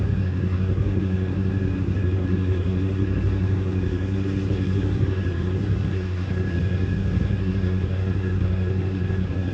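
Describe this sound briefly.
Quad (ATV) engine running steadily with the throttle varied: its pitch wavers up and down.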